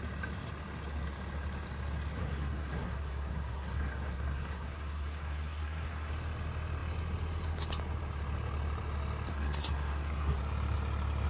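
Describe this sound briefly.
Deutz-Fahr tractor's diesel engine running steadily while working a rotary tiller through the soil.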